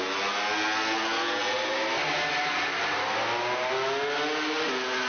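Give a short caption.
Honda RC213V MotoGP bike's V4 engine at high revs, climbing in pitch as it accelerates.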